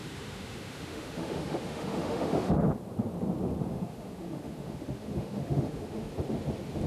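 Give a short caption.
Thunder rolling over steady rain.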